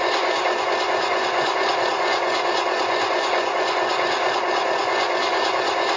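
Simulated diesel engine idling steadily, played by the ESU LokSound sound decoder of a Murphy Models class 121 model locomotive through its small onboard speaker.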